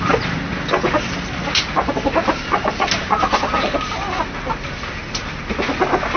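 Chickens clucking in runs of short, quick clucks, thickest about half a second in and again near the end, with a few longer pitched calls in between.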